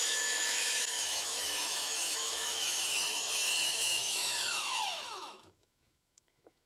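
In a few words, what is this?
circular saw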